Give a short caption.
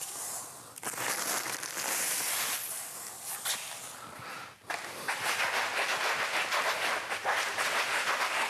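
A vinyl plank's textured surface being scraped hard and fast with a tool in a scratch test, a dense crackling scratch.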